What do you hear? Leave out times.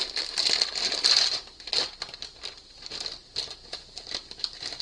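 Plastic bag of shredded cheese crinkling in several bursts as it is handled and shaken out over the pan.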